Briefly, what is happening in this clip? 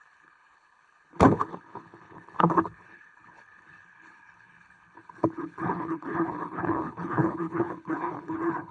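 Underwater speargun shot.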